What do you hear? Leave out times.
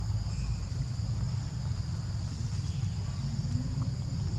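Insect chorus in the grass: a steady high-pitched shrill of two even tones, over a low rumble.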